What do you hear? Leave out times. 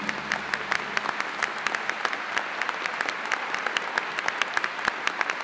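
Audience applauding with dense, steady clapping.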